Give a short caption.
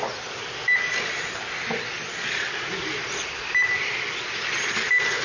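Short, high beeps at irregular intervals, about eight of them, from a lap-counting system as radio-controlled touring cars cross the timing line, over the faint high whine of the cars' electric motors rising and falling as they pass.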